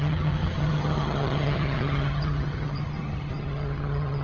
Daniao, Dawu Township, Taitung County - In aboriginal tribal streets
Paiwan people, birds sound, In aboriginal tribal streets, traffic sound
Taitung County, Dawu Township, 大鳥聯外道路, 4 April 2018